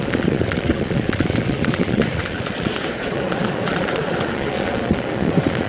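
Riding noise of a bicycle on a cycle path: tyres rolling with many small irregular rattles and clicks, over a faint steady hum.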